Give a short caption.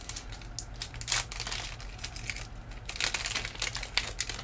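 Foil wrapper of a Panini Prizm red, white and blue trading-card pack crinkling and crackling irregularly as it is handled and torn open.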